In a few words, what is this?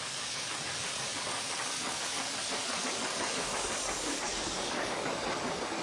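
steam train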